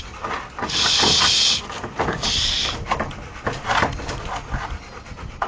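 Dogs panting close by: three breathy hissing breaths in the first three seconds, then scattered paw scuffs and clicks with a faint whine around the middle.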